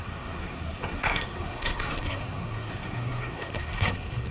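A few light clicks and taps of small hand tools being handled at the workbench as flux is laid around the chip, a sharper click about a second in and another near the end, over a faint low hum.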